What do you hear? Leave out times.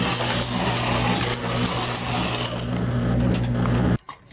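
A dog growling and whining in wavering, pitched sounds.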